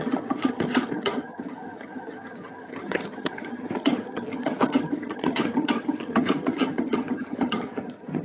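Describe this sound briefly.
Panasonic SD-2500 bread maker's motor kneading dough: a steady motor hum.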